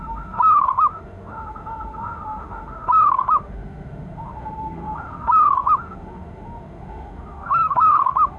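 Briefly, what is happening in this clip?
Zebra dove (perkutut) singing.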